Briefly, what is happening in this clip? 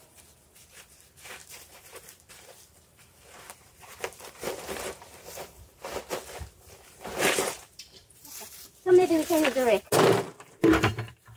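Snatches of people talking, too unclear to make out.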